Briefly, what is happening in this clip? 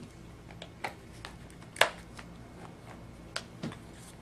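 Handling of a tablet's leather keyboard case.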